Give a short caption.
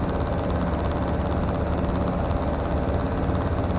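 Comco Ikarus C42C microlight's engine and propeller running steadily at cruise power, smooth, with no stutter or cough.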